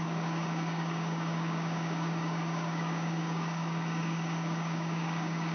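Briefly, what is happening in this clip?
Hot air rework station blowing steadily onto a circuit board: a constant airy rush over a steady hum. The hot air is reflowing the solder under a tiny replacement connector so that it seats itself on its pads.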